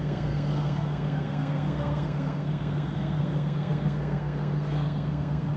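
Steady low hum under a constant wash of noise and indistinct background voices, the ambience of a busy hall.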